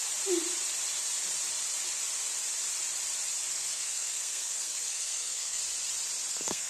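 Shredded cabbage and carrots frying with chicken in a stainless steel pan: a steady sizzle, with one sharp tap near the end.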